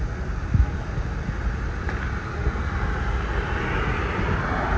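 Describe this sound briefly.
A car passing on the road.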